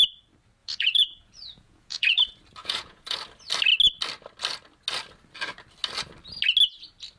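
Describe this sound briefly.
Caged prenjak merah calling in agitated, fighting mode: sharp high chirps repeated in fast runs with short gaps, mixed with sharp clicks.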